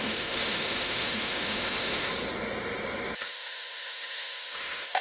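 Running water, a steady hiss that fades out about two and a half seconds in, leaving faint room tone with a small click near the end.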